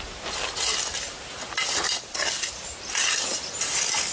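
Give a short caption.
Metal utensils clinking and scraping against cookware in irregular taps.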